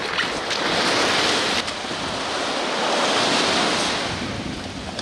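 Small waves breaking and washing up the shore in two surges, each a couple of seconds long. There is a brief knock just before the first and another near the end.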